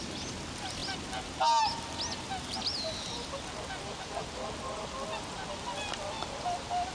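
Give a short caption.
A flock of swans calling: many short honking calls overlapping one another.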